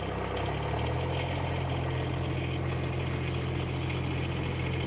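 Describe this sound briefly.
Compact tractor engine running steadily just after being started.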